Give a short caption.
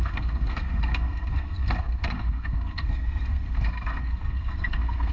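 Wind buffeting a GoPro's microphone on a moving bicycle, a steady low rumble, with scattered knocks and rattles from the bike and its metal basket rolling over the road.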